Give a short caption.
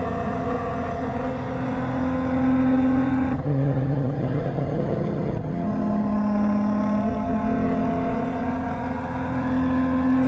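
BMW 328i's straight-six engine pulling hard on a race track, heard from inside the cabin.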